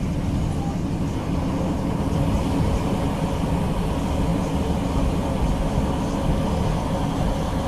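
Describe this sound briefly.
Interior noise of a Class 156 diesel multiple unit running into a station: a steady underfloor diesel engine drone with wheel and track rumble.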